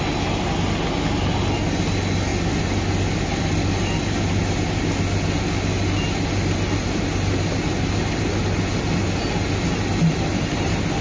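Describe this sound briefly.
Combine harvester's engine and machinery running steadily while it unloads threshed wheat through its spout, a loud, even drone with a strong low hum.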